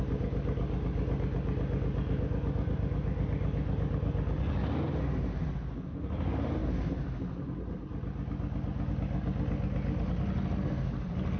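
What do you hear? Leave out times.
Honda VTX1800's big V-twin engine idling steadily.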